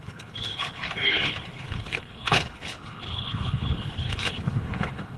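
A plastic jar being handled on hard ground: a few sharp knocks and taps of plastic, the loudest about halfway through, with scraping between them.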